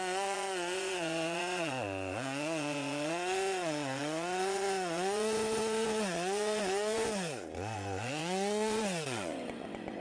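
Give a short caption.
Husqvarna 372 XP two-stroke chainsaw revving up and cutting through a large oak log, its engine pitch dipping and recovering again and again under the load of the cut.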